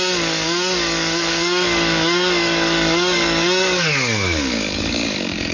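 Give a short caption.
Stihl two-stroke chainsaw at full throttle, crosscutting through a cedar beam, its engine note steady under load.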